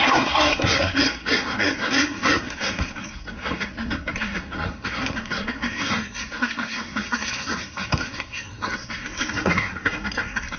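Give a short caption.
Domestic ducks quacking.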